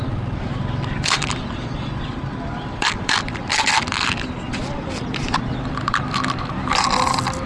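Sharp plastic clicks and crackles as the cap of a small plastic candy bottle is twisted and pried off, loudest about halfway through, then a short rattle of candy-coated chocolates tipping out into a hand near the end, over a steady low hum.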